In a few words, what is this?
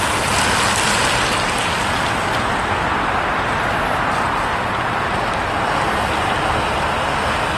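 pickup truck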